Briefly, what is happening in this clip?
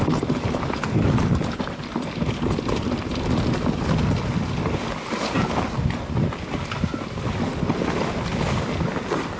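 Mountain bike riding a dirt trail: tyres rolling and bumping over rough ground, with a steady run of irregular knocks and rattles from the bike.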